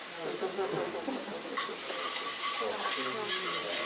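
Pancetta frying in olive oil in a pan on a portable gas burner, sizzling steadily while a spoon stirs it; the sizzle grows louder about two seconds in.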